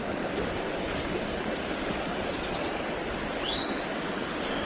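Steady rush of a fast-flowing river, an even wash of moving water.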